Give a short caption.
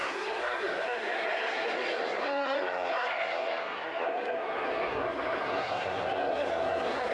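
Road-racing motorcycles passing at full speed one after another, engines at high revs, their pitch sliding up and down several times as bikes approach and go by.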